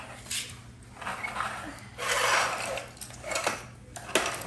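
Plastic toy vehicles handled and rolled over a tile floor: a few short scraping rattles and sharp clicks.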